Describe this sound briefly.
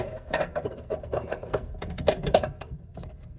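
Hand ratchet clicking in several quick runs as the brake pedal's pivot bolt and lock nut are tightened.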